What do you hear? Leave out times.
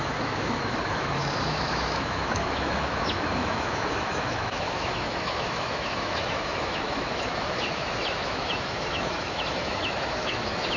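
Rural outdoor ambience: a steady high insect hum.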